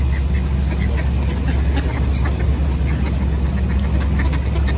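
Mallard ducks quacking in short, scattered calls over a steady low rumble.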